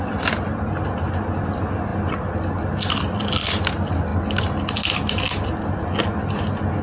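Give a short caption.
Mukbang eating sounds close to the microphone.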